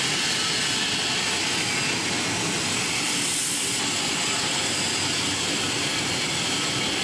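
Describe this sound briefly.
Stainless-steel strawberry washing machine running: a steady rush of water churned by its bubble generator and sprayed from rows of nozzles, with the machine's even drone underneath.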